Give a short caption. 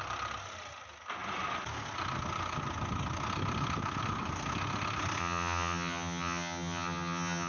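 Belarus 510 tractor's diesel engine running steadily as its front loader works.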